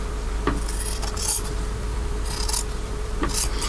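Scissors cutting through layered fabric: several short snips about a second apart as the edges of a tacked stitchery tag are trimmed to size.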